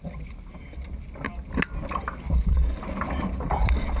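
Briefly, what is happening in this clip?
Water splashing and rushing along a Weta trimaran's hulls as it sails through chop, with wind buffeting the microphone.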